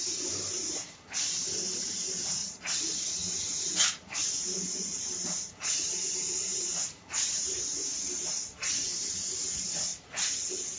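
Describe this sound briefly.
Automatic painting machine's spray gun hissing as it sprays a finish coat of paint.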